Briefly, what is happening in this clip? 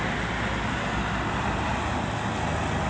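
Bobcat 331 mini excavator's diesel engine running steadily, its pitch shifting as it digs, over passing road traffic.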